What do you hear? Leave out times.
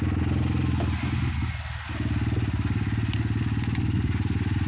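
Dirt bike engine running steadily while riding, easing off briefly a few times.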